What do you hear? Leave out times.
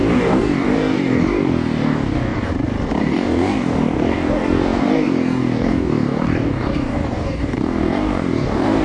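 Yamaha YZ450FX dirt bike's 450cc single-cylinder four-stroke engine being ridden off-road, its pitch rising and falling repeatedly with the throttle.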